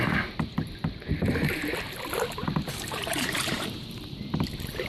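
Plastic kayak being manoeuvred in shallow water among reeds: irregular small knocks, splashes and rustles, busiest in the first second or so, then quieter.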